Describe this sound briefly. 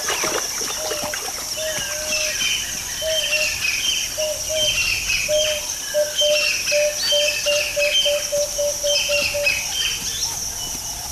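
Savanna bird chorus of short chirps over a steady high insect drone.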